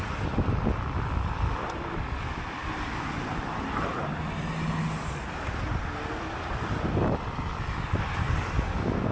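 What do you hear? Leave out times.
Wind buffeting the microphone of a moving electric scooter, with cars going by in the adjacent road lanes.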